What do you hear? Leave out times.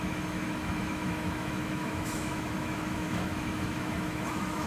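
DMG Gildemeister Twin 65 CNC lathe running: a steady mechanical hum with a few held tones, broken now and then by short clunks and clicks.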